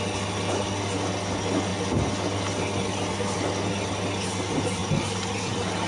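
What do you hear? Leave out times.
Front-loading washing machines running a wash cycle: a steady rush of water with a low motor or pump hum and a few light knocks.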